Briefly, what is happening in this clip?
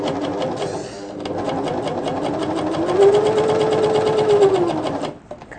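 Britannia CS4000+ coverstitch machine stitching bias binding through its binder attachment: a fast run of needle strokes over the motor's whine, which rises and falls as the machine speeds up and slows.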